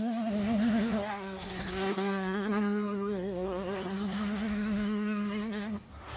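Husqvarna TC85 85cc two-stroke dirt bike engine ridden hard, its pitch wavering up and down with the throttle. The sound drops away suddenly about six seconds in, then another burst of engine comes in near the end.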